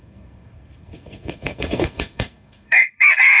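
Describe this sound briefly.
Rooster beating its wings in a quickening run of strokes.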